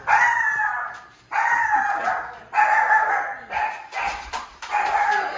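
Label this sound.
dog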